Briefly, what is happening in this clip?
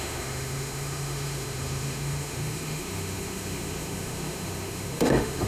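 GE Monitor Top DR-1 refrigerator's sealed compressor unit starting up and running with a steady hum, after hours of its heater warming the unit.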